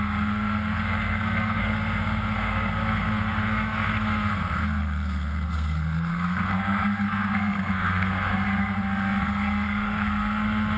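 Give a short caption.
Ski-Doo MX Z 500SS snowmobile's two-stroke twin engine running hard at a steady high speed, heard from a mount low on the sled's front.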